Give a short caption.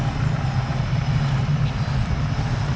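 Swiss Air Force F/A-18 Hornet's twin General Electric F404 turbofans running as the jet taxis past on the runway: a high turbine whine over a low rumble.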